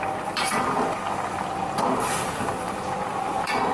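Instant noodles boiling in water in a steel wok, with a metal spatula scraping and knocking against the wok a few times, the loudest knock about two seconds in.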